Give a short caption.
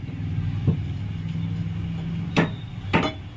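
Butcher's cleaver chopping through a goat carcass on a wooden chopping block.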